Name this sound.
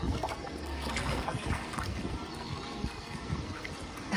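wind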